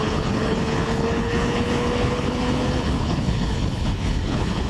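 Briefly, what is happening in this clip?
Triumph Street Triple's three-cylinder engine pulling under load while riding.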